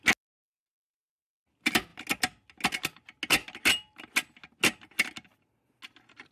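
Hand ratchet on a long extension clicking as bolts inside a manual transmission's shift-mechanism housing are run down. A couple of clicks come first, then a dead gap of over a second, then a run of irregular clicks with a light metallic clink that thins out near the end.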